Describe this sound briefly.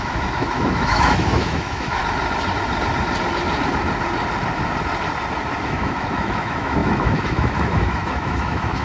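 Mack RL600L dump truck's diesel engine idling steadily, with wind buffeting the microphone.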